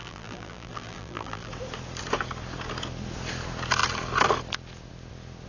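Footsteps crunching in packed snow: a few scattered steps, with a cluster of louder crunches about four seconds in, over a steady low hum.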